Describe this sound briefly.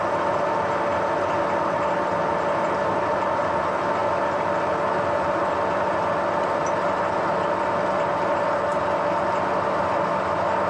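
A metalworking machine tool running steadily, a constant motor and gear whine with even mechanical noise and no change in speed.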